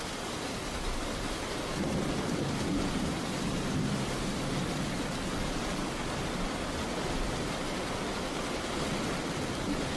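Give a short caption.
Heavy rain falling steadily in a thunderstorm, with three low rolls of thunder.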